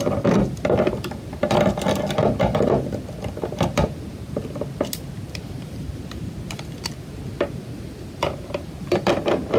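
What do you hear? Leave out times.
Plastic Lego Technic beams and connectors being handled and pressed together: irregular small clicks and rattles.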